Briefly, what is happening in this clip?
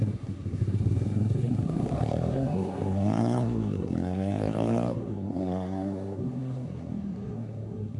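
Small 110cc four-stroke mini trail bike engine running as the bike is ridden, its pitch rising and falling several times as it revs up and eases off.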